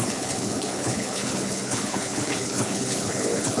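Water sprayed from a hose onto a car's windshield and hood, hissing and pattering steadily to fake rain. A faint steady hum runs underneath.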